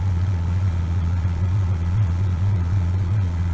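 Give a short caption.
Cessna 180 Skywagon's Continental O-470 six-cylinder engine and propeller running at a steady in-flight power setting, heard from inside the cockpit as a loud, unchanging low drone.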